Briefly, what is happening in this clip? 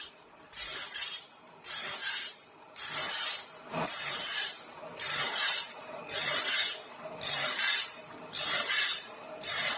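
1115G automatic saw blade sharpening machine grinding a band saw blade tooth by tooth.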